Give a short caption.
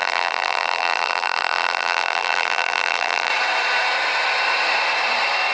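HO scale model diesel locomotives running past under power: a loud, steady whir of their motors and gearing with the wheels rolling on the track.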